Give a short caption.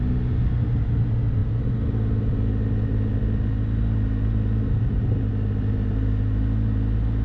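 Can-Am Spyder F3's Rotax 1330 inline three-cylinder engine running at low road speed, heard from the handlebar.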